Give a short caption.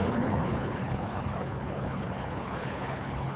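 Steady engine rumble over a wash of outdoor noise.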